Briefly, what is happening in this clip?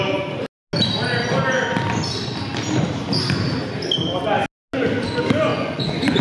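Live basketball game sound in a gym: a ball bouncing on the hardwood court under the indistinct voices of players calling out, in a reverberant hall.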